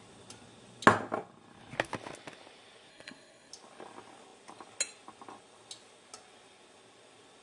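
A metal fork clinking and scraping against a glass mixing bowl as a chicken drumstick is tossed and patted in seasoned flour. The sharpest clink comes about a second in, followed by a scatter of lighter taps.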